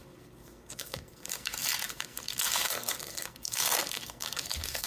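Wrapper of a trading card pack being torn open and crinkled by hand, starting about half a second in as a run of irregular crackles and rips.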